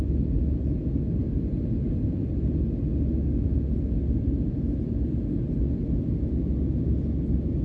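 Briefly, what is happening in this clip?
Steady low rumble of an Airbus A319's CFM56 jet engines and the airflow, heard inside the cabin during the climb after takeoff.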